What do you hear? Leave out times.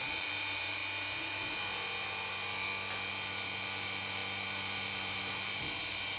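Benchtop milling machine cutting aluminium with a small end mill, its spindle driven by a three-phase motor through a toothed belt: a steady whine made of several held tones over cutting noise.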